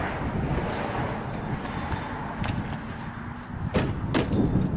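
An SUV door being shut, two sharp thuds about half a second apart, over steady outdoor background noise.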